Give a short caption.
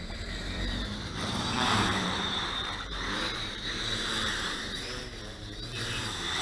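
Radio-controlled tricopter's electric motors and propellers buzzing in flight.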